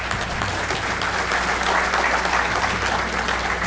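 Audience applauding, many hands clapping, over a steady low hum.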